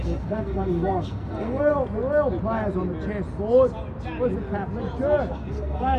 neoscenes: speakers corner, Botanic Garden
Sydney NSW, Australia